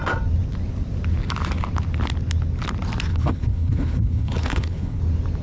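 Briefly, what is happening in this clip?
Plastic food pouch crinkling and crackling as it is picked up and handled, in bursts, over a steady low rumble from a canister gas stove burner heating a pot of water.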